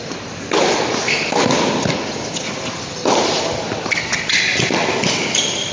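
Tennis rally on a hard court: sharp knocks of the racket striking the ball and the ball bouncing, coming in several quick runs, mixed with the scuffing and shuffling of players' shoes on the court surface.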